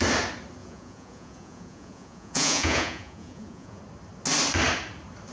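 Three compound-bow shots, each a sharp crack at release followed about a third of a second later by a second crack as the arrow strikes the target. A few faint clicks follow near the end.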